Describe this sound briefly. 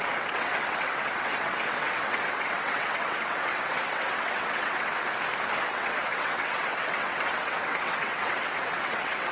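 A large seated audience applauding, steady and unbroken.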